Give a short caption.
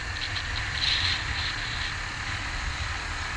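Honda CBR500R parallel-twin motorcycle being ridden, heard from the bike's camera under a heavy wind rumble on the microphone.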